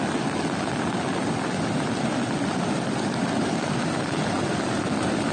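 Muddy floodwater rushing across a submerged road: a steady, even rushing noise.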